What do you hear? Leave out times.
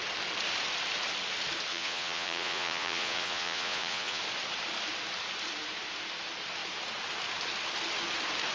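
Heavy rain falling steadily: an even, dense hiss that neither builds nor breaks.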